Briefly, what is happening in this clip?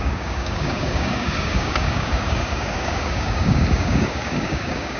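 Wind buffeting the microphone over a steady wash of small waves breaking on a shallow beach.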